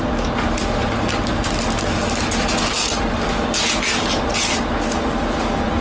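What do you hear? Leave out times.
Paper and a plastic mailer bag being handled while a gift is unpacked: scattered rustling and crinkling.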